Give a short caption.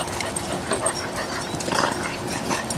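Dogs at play, with scattered short dog vocal sounds among several dogs.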